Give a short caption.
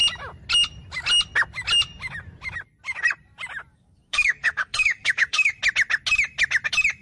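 Grey francolin calling loudly.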